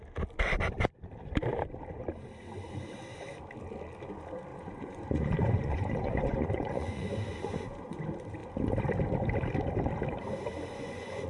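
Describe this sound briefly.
Scuba diver breathing through a regulator underwater.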